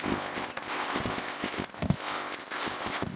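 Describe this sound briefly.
Dense barrage of aerial fireworks bursting overhead.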